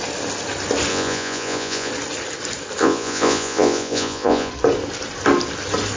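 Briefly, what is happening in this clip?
Thick garlic-tomato-chili chutney paste sizzling and bubbling in a nonstick kadai as it cooks down.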